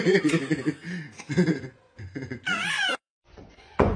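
A man and a baby vocalizing and laughing, ending in a high, wavering squeal. After a short break there is a single thump near the end.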